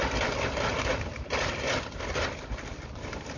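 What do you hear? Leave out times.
Bagged potting mix poured out of a plastic bag onto a soil pile, the soil sliding and the bag rustling as it is shaken out.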